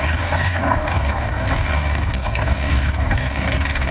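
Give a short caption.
Four-wheeler (ATV) engine running steadily under throttle, heard loud and close from a camera mounted on the quad itself.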